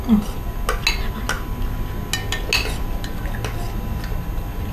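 Spoons clinking against a glass serving dish and plates as food is served, a handful of short separate clinks spread through, over a steady low hum.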